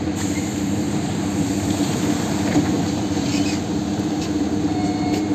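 ET2M electric multiple unit standing at the platform with its electrical equipment running, a steady low hum, with a few light clicks.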